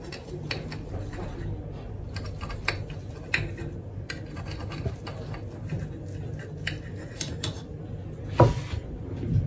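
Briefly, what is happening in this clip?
Knife cutting through a crisp pan-fried leek fritter on a ceramic plate: faint, irregular crunching and scraping.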